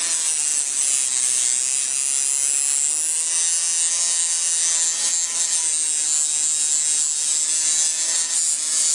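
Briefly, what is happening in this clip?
Small electric rotary tool with an abrasive pad whining and grinding against the cylinder head's intake port face, scrubbing off old gasket sealant.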